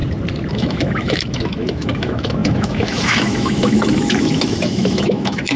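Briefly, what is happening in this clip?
Wind buffeting the microphone over water lapping against a small boat's hull.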